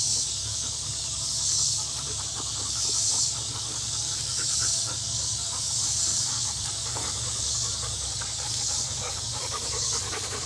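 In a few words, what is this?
dog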